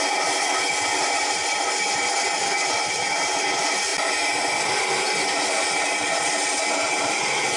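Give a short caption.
Band saw running steadily, its blade cutting along a curve through a thick wooden board.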